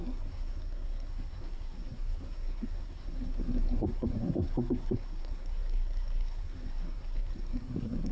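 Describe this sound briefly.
Substrate-borne courtship vibrations of a male peacock spider (Maratus volans), picked up by a laser vibrometer and played as sound.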